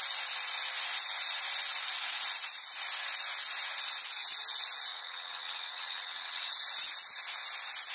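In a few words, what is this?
angle grinder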